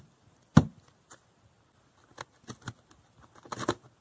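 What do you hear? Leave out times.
A cat biting and tearing at the edge of a cardboard box: irregular crisp rips and crunches of cardboard, some single and some in short clusters, with quiet gaps between.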